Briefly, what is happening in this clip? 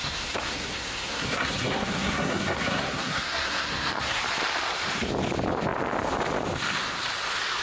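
Wind rushing over the camera microphone while skis slide and scrape on packed snow during a downhill run.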